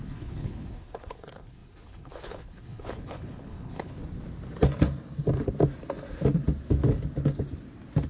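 Wind buffeting the microphone over the wash of surf, then, from about four and a half seconds in, a quick series of loud knocks and scrapes as the camera is handled and moved.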